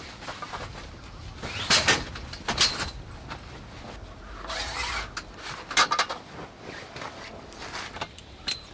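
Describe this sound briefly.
Tent being pitched by hand: rustling of tent fabric broken by scattered knocks and metallic clinks from poles and fittings.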